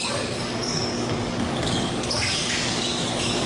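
Basketball game noise in a large gym: the ball bouncing on the hardwood court and sneakers giving short, high squeaks against the floor.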